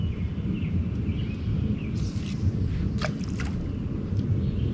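Steady low rumble of outdoor background noise on open water, with faint bird chirps in the first couple of seconds and a few faint clicks about three seconds in.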